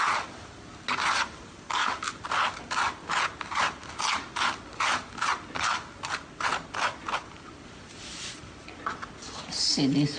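A hand scraping and sweeping loose potting mix with perlite across a plastic tray: a quick run of short gritty scraping strokes, about three a second, stopping about three-quarters of the way through.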